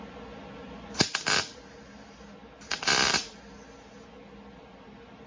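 MIG welder tack-welding a sheet-steel patch panel into a car door: two short tack welds, each well under a second, about a second and a half apart.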